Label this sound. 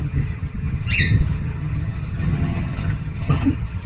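chirps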